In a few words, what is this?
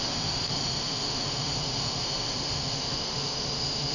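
insects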